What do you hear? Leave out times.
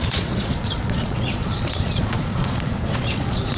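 Dry grass and straw fire crackling and popping in irregular sharp snaps over a soft hiss of burning. Dry branches rustle and crack as they are piled onto the smoking embers.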